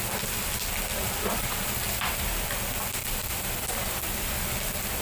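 Chopped onion and crushed peanuts frying in oil in a steel frying pan: a steady sizzle with a few scattered pops and crackles.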